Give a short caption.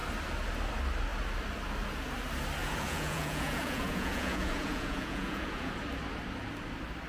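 City street traffic ambience: cars passing on the road with a steady hum of traffic.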